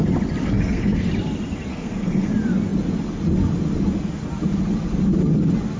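Wind rumbling on the microphone in uneven gusts, with a short, quick high trill about half a second in.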